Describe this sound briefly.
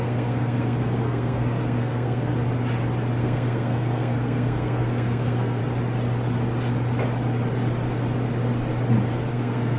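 Steady low hum and hiss of room background noise, with a few faint clicks.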